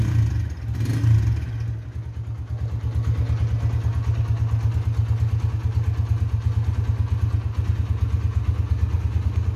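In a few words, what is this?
motorcycle engine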